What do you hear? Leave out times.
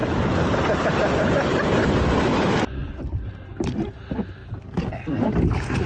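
Laughing voices over water splashing.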